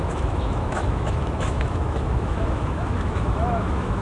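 Outdoor ambience: a steady low rumble with faint, indistinct voices in the distance and a few light clicks.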